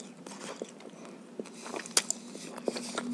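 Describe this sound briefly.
Close-miked biting and chewing of a baked potato topped with salo (cured pork fat), with many small wet mouth clicks.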